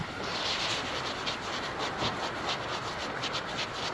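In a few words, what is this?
rubbing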